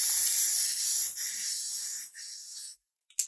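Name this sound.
spray paint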